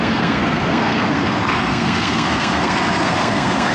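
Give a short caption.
Boeing 787-9 Dreamliner's twin General Electric GEnx-1B turbofan engines running on final approach and through touchdown and rollout: a loud, steady jet noise.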